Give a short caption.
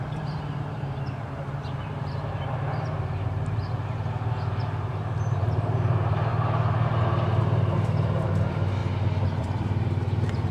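Outdoor farm ambience.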